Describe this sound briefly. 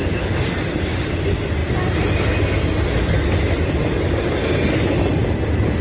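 Freight train's double-stack container cars rolling past close by: a steady rumble and clatter of steel wheels on the rails.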